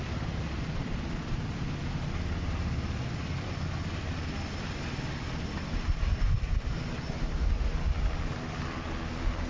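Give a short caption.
Sikorsky MH-60 Jayhawk twin-turbine helicopter passing low overhead.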